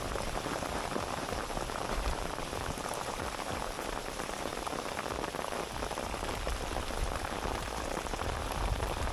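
Drizzle falling steadily, an even hiss thick with the fine ticks of many small drops.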